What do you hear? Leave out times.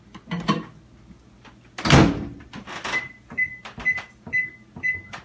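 An over-the-range microwave oven being opened and loaded.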